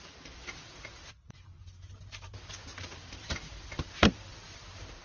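Light knocks and steps on packed earth, then one loud, sharp knock a little past halfway as a flat stone slab is set down on the dirt floor of a dug pit.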